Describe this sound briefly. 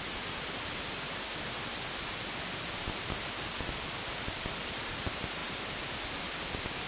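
Steady, even hiss of static, louder toward the high end, from a faulty camera's audio track that picked up no real sound.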